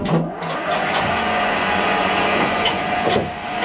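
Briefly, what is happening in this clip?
Old 1920s–30s Express electric passenger lift running, with a steady motor whine and hum under frequent rattling clicks of the car and its fittings.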